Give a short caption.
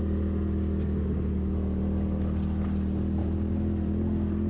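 Polaris RZR side-by-side's engine running steadily under load at trail speed, heard from the cab.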